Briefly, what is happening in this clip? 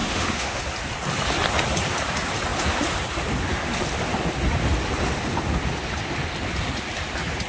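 Wind buffeting the microphone over water rushing and splashing along the hull of a Windrider 17 trimaran sailing through choppy water.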